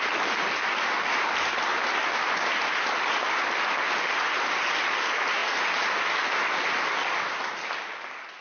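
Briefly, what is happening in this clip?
Audience applauding.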